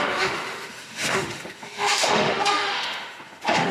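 Liquid being poured or splashed out of a container in four rushing surges, each fading away over about a second.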